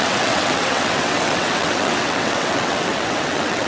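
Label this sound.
flowing water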